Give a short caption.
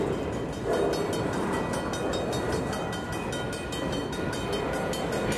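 Canadian National freight train pulling away from a standstill: two GE Evolution Series diesel locomotives working under load as the train rolls along the track, with wind noise on the microphone.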